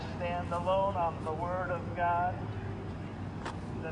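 A man's voice shouting from a distance, unintelligible, in the first two and a half seconds, over a steady low rumble of passing car traffic. There is a single sharp click near the end.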